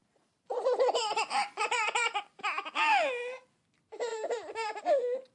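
Baby laughing hard in two long bouts, the second starting about four seconds in.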